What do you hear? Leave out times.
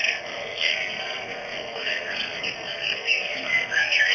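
Small birds chirping and singing, bursts of short high chirps coming and going over a faint steady hum.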